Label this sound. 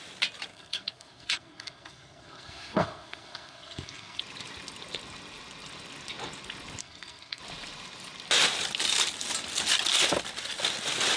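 twigs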